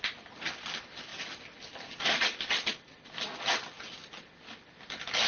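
Wrapping paper rustling and tearing in several short, irregular bursts as a present is unwrapped, loudest a couple of seconds in and again near the end.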